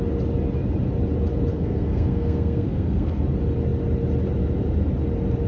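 A car driving along the road: a steady low rumble of engine and tyres, with a thin steady hum above it.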